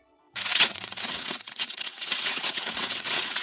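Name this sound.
plastic bag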